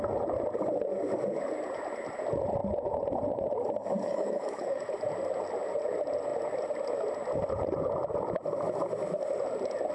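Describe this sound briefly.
Underwater sound picked up by a diver's camera: a steady drone with repeated low gurgling rushes of scuba regulator exhaust bubbles.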